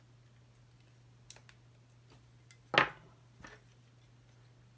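Small clicks and taps of a screwdriver and fingers handling the bare metal chassis of a Commodore datasette, with one louder sharp click about three seconds in and a softer one just after.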